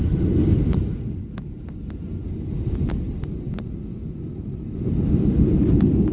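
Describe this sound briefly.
Cabin rumble of a Boeing 757-200 rolling out on the runway after landing: a loud low rumble from the engines and the wheels on the runway, with scattered sharp rattles from the cabin.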